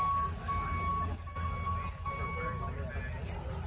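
Electric city bus's door warning beeper sounding about four half-second beeps of one high pitch as its doors open, over the bus's low steady hum.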